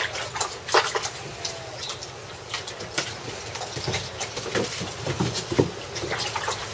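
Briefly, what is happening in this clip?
Shallow water in a plastic kiddie pool splashing and sloshing as several dogs wade through it, with irregular short splashes and knocks all through.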